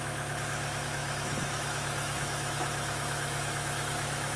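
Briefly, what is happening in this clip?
Terex PT110F compact track loader's diesel engine running steadily as the lift arms lower the mulcher head.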